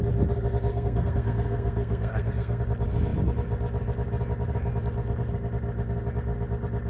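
Arctic Cat Mountain Cat snowmobile's two-stroke engine idling steadily.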